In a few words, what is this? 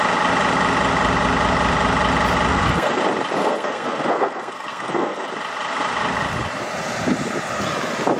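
diesel locomotive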